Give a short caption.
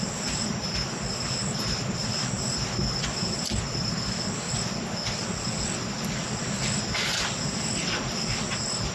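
Crickets chirping steadily in the background.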